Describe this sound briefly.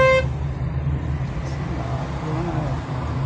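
Road noise heard from inside a moving car: a steady low rumble.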